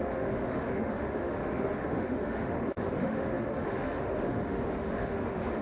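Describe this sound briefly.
Inside the cab of a ČKD class 742 diesel-electric locomotive under way: the six-cylinder diesel engine running while the wheels click over rail joints and points.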